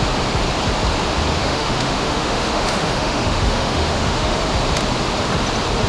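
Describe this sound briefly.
Wind buffeting the microphone: a steady rushing hiss with uneven low rumbles.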